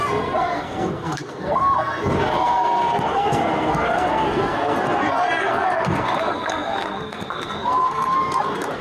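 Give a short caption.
Football stadium crowd.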